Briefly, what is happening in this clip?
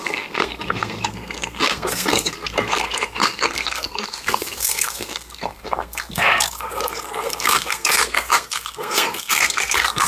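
Close-miked eating sounds.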